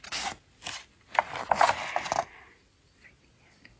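Paper pages of a picture book being turned by hand, rustling and sliding in a few short bursts over the first two and a half seconds, with a single click just before the second.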